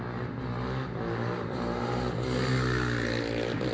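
Motor vehicle engines revving and accelerating past on the street. The sound builds to its loudest about three seconds in, then fades as the pitch drops.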